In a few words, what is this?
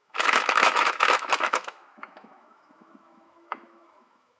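crackling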